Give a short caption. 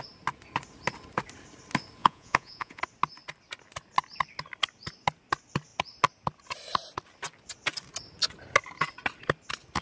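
Wooden pestle pounding chili peppers and garlic on a metal tray, crushing them for a spicy dipping sauce.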